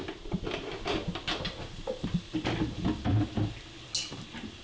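Scattered small knocks and clinks of a plastic vinegar jug and a stainless steel bowl being handled at a kitchen sink, with a brief sharp high sound near the end.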